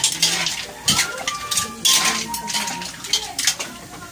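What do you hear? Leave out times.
Metal spatula scraping and clanking against a large metal wok in repeated strokes, stir-frying mussels, squid, shrimp and chopped bell pepper, with a light sizzle underneath.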